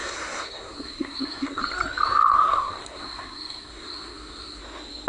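Vodka poured from a glass bottle into a small glass tumbler, the splash in the glass loudest about one and a half to two and a half seconds in, followed near the end by one sharp knock of glass set down on the tiled table. Crickets chirp steadily in the background.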